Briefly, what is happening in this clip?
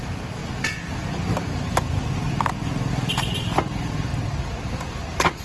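A heavy cleaver chopping into a coconut's husk on a wooden block: about a dozen sharp, irregular chops. Underneath runs a steady low engine rumble of street traffic.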